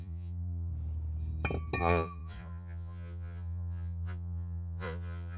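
Metal clinks and clanks of brake parts and hand tools: a rear disc brake rotor lifted off the hub and the parking brake shoes worked with pliers to loosen them after the rotor fit too tight. One loud ringing clank comes about one and a half seconds in, with a few lighter clicks later, over a steady low hum.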